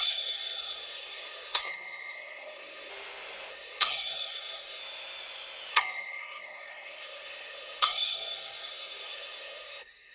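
Two small bells on an experiment scoreboard ringing in turn, each with its own tone: five single strikes about two seconds apart, each ringing on and dying away.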